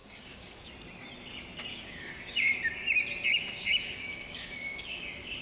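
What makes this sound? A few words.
birds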